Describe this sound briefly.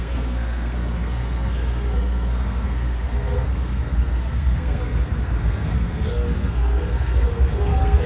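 Hankyu Kobe Line electric train running, heard from inside its front car: a steady low rumble that grows slowly louder as it gathers speed.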